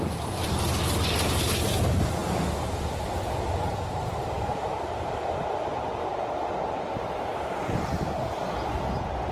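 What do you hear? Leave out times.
Diesel-hauled train approaching and passing beneath.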